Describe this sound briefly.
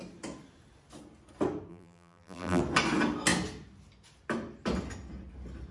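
A wooden 2x4 and steel C-clamps being handled against steel corner armor and a Jeep body.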